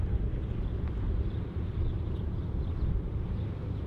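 The two radial engines of a Catalina flying boat (Canadian Vickers Canso) run steadily at taxiing power as it moves across the water. The sound is an even, low engine tone that does not change.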